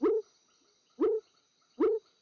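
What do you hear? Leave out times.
A large frog calling.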